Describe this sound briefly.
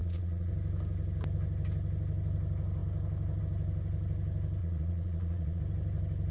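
Subaru BRZ's flat-four boxer engine idling steadily, heard from low behind the car.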